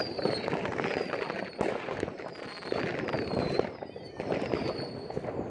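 Many New Year's Eve fireworks going off at once: a dense, continuous crackle of firecrackers and rocket bursts, with high whistles falling in pitch about once a second.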